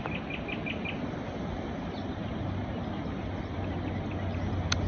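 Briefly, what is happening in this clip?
Sharp clacks of a stone being struck to knock a corner off a rough, coarse-grained flint and test its quality.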